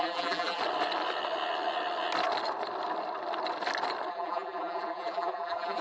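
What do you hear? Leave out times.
Bicycle riding along a city street, recorded by a camera in a waterproof housing on the handlebars: steady tyre and road noise with frequent knocks and rattles as the bike goes over bumps.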